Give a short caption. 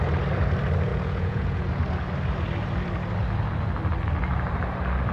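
Kamov Ka-26 helicopter running steadily, its twin radial piston engines and coaxial rotors heard as it hovers low and starts to climb.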